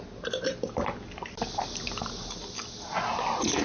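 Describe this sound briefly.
Close-miked eating.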